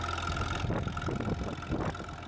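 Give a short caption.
Vintage cable-controlled crawler bulldozer working: its engine runs steadily while the steel tracks and blade gear clank and knock.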